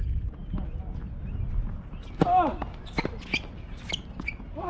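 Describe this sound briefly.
Tennis rally on a hard court: sharp racket strikes and ball bounces throughout, with short voice sounds now and then between the shots.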